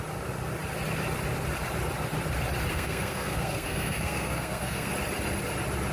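Diesel truck engine running steadily as the truck rolls slowly, heard from inside the cab.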